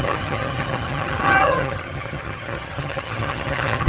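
Motorcycle in motion, its engine running under wind rushing over the microphone. About one and a half seconds in, a short call with falling pitch cuts through and is the loudest moment.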